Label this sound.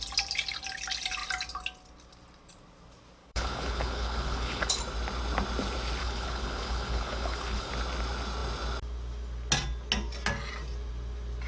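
ladle and pot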